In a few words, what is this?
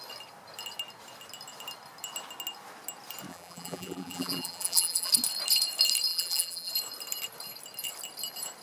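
jingle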